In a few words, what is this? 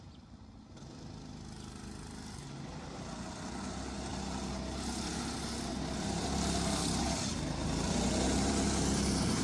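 small engine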